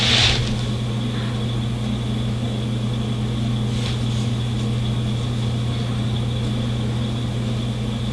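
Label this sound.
electrical hum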